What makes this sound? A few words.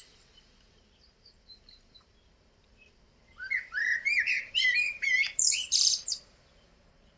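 blackbird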